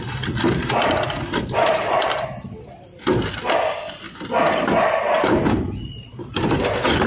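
Clay roof tiles clinking and scraping against one another as they are lifted and shifted by hand, in a string of short sharp knocks.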